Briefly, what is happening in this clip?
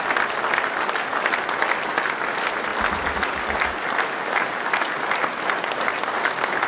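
Large crowd applauding, dense and sustained clapping with no letup.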